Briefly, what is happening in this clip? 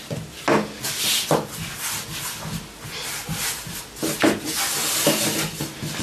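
A long, thin wooden rolling pin (oklava) rolling and pressing a wide sheet of mantı dough on a tabletop: a steady rubbing of the dough, pin and floury palms, with a handful of sharp wooden knocks as the pin is moved.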